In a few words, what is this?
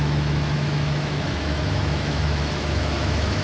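diesel train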